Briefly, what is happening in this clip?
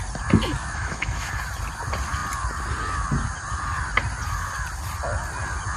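Birds calling.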